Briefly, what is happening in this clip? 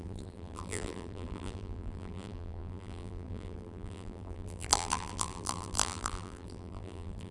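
Crisp pani puri shells crunching.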